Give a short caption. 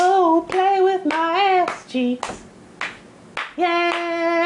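A voice singing long held notes without clear words, the pitch sliding up and down between phrases, with sharp hand claps falling irregularly between and over the notes.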